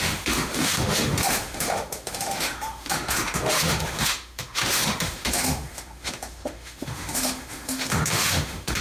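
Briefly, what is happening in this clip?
Boxer dog in a tantrum, digging and pawing frantically at its bedding and the tray of a wire crate.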